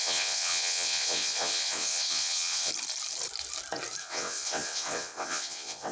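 Curry leaves, mustard seeds and fenugreek sizzling in hot oil in a kadai, stirred by a wooden spatula that clicks and scrapes against the pan. The sizzle dies down about three and a half seconds in, leaving mostly the spatula's clicks and scrapes.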